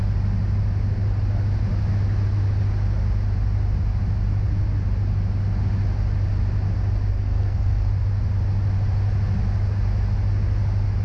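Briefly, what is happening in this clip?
Cabin noise of a Beechcraft Musketeer in cruising flight: the single piston engine and propeller running steadily as a loud, constant low drone, with an even hiss of noise over it.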